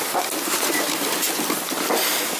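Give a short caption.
Kittens' claws scratching and scrabbling on a carpeted, corrugated-cardboard scratching ramp as they climb and wrestle: soft, irregular scratches and taps.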